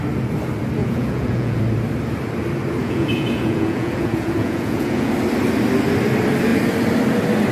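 Steady city traffic noise with a vehicle engine rising gradually in pitch through the second half as it accelerates.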